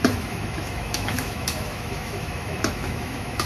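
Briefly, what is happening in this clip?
Plastic spatula stirring a thick coconut-milk curry in a stainless steel wok, giving soft scraping and several irregular light clicks against the pan's side.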